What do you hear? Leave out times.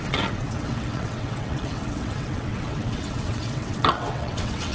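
Marinated lamb slices deep-frying in a wok of hot oil, a steady bubbling sizzle over a low steady hum.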